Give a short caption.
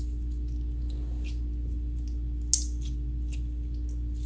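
Clear jelly slime being stretched and squeezed by hand, giving scattered small clicks and pops.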